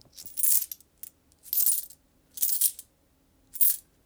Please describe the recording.
Sound effects > Objects / House appliances
Sound of coins. Recorded with Fifine K669 for gamedev projects.
cash, coin, coins, money